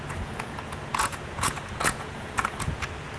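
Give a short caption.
Hand screwdriver driving long screws into a polycarbonate siren/speaker housing: faint, irregular clicks and scrapes of the bit and screw.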